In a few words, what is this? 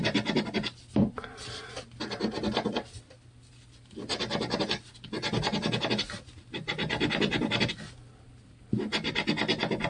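lottery ticket scratching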